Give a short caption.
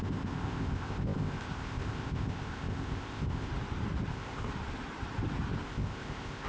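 Steady low rumbling wind noise on the microphone, with a few faint clicks.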